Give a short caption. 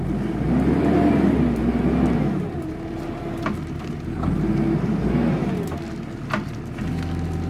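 Kubota compact track loader's diesel engine running.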